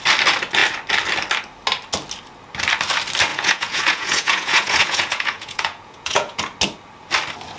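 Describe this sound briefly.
Kitchen food preparation.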